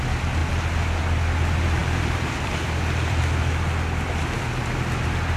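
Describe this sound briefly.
Low, steady drone of boat engines across the water, with an even hiss of waves and wind over it.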